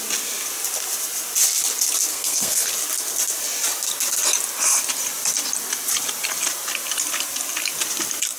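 Eating sounds close to the microphone: irregular clicks and crunches of chewing and utensils, loudest about one and a half seconds in and again about four and a half seconds in.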